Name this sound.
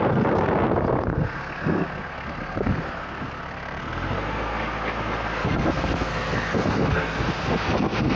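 tractor engine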